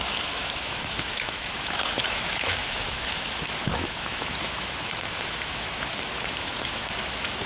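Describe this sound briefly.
Battered squid deep-frying in a pot of hot oil.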